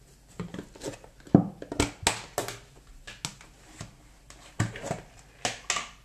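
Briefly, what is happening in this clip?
Plastic food containers being handled and set down on a stone countertop.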